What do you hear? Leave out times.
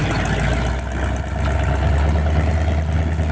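Stock car's engine running loud and close.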